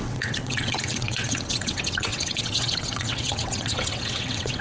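Water-based rust remover soak being poured from a plastic gallon jug into a clear tray: a faint trickling pour with scattered drips and splashes, the stream filling out about two seconds in.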